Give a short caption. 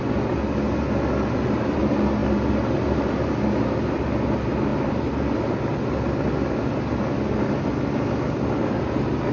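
A 2002 Bard 3-ton wall-hung heat pump running steadily in cooling mode: a low compressor hum under the rush of air from the condenser fan, holding an even level throughout.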